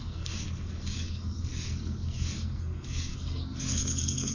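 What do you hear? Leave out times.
Creek water running steadily, with soft swells of hiss.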